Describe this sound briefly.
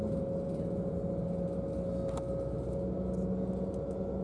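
Modern passenger multiple-unit train running at speed, heard from inside the carriage: a steady rumble from the wheels on the track, with a droning motor note underneath.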